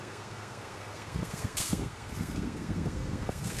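Low, irregular rumble of noise on a handheld camera's microphone, starting about one and a half seconds in; before it, a steady low hum.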